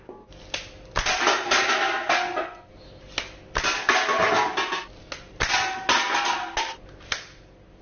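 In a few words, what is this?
toy gun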